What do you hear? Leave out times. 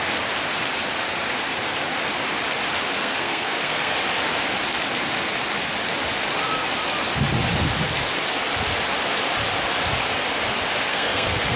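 Heavy rain falling steadily in a dense, even hiss.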